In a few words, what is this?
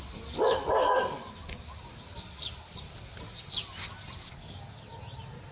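animal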